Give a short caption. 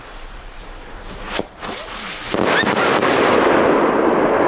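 Fireworks going off.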